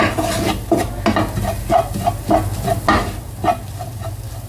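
A utensil stirring and scraping a thick spice masala around a pan as it sautés, over a low sizzle. The scraping strokes come about every half second and stop a little before the end, leaving only the sizzle.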